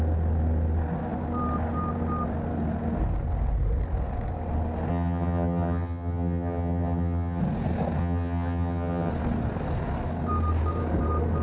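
Skid steer's diesel engine running steadily with a deep hum. A backup alarm beeps in a short run of about four beeps around one and a half seconds in, and again in a steady run over the last few seconds.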